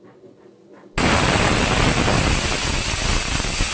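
Pressure cooker whistling: steam suddenly blasts out past the weight valve about a second in, a loud, steady hiss, the sign that the cooker has reached full pressure.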